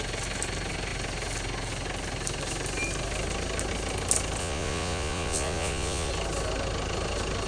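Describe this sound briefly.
An engine idling steadily, a low even hum.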